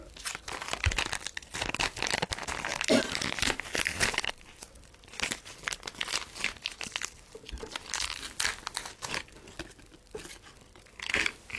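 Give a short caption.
Small plastic wrapper of a Mini Brands surprise item being torn open and crinkled by hand.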